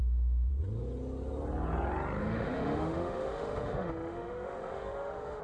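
Maserati Levante Trofeo's Ferrari-built 3.8-litre twin-turbo V8 accelerating hard away from a standstill. After a deep steady rumble lasting about a second, the engine note rises, dips briefly at an upshift about three and a half seconds in, rises again, then fades as the car pulls away.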